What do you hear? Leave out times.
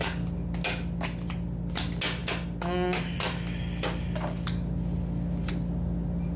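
A deck of reading cards being shuffled by hand.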